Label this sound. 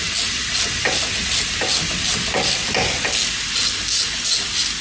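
spanner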